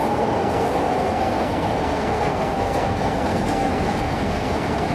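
Steady rumble of wheels on rail and running gear, heard from inside a moving Chicago 'L' 2600-series rapid-transit car.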